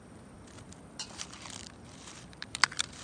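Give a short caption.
Scattered crinkling rustles and small clicks of hand-held fireworks and their plastic wrapping being handled.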